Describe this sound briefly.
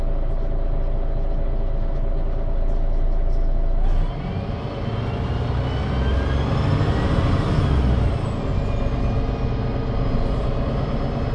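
Diesel engine of a 2001 MAN NG313 articulated bus, a MAN D2866 LUH24 with a Voith D864.3E automatic gearbox, heard from inside the passenger cabin. It runs at a steady note.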